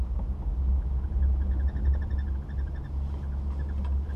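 Wind buffeting the microphone on a moving chairlift chair: a steady, fluctuating low rumble. A faint rapid chirping rises over it midway, and a single short sharp click comes near the end.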